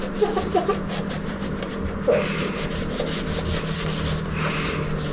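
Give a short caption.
Cloth rubbing over the glass panels of a stained-glass ceiling light fixture in quick repeated scrubbing strokes, cleaning off built-up grime.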